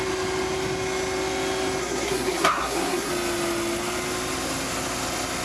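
A 10-ton JCB single-drum vibratory roller running as it compacts sand: a steady drone with a constant hum. One sharp click comes a little under two and a half seconds in.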